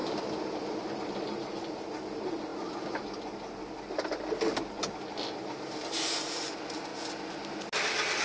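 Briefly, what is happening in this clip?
Cab noise of a 1988 GMC R3500 one-ton pickup on the move, its carbureted small-block V8 running under road noise. The sound eases off as the truck slows.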